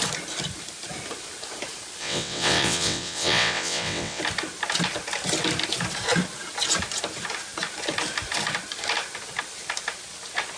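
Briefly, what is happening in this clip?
Schipperke puppies scrambling in a wooden whelping box, their claws scratching and tapping on the boards and the wire pen panels: faint, irregular clicks and scrapes.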